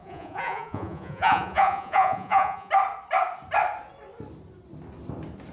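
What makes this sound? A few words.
dog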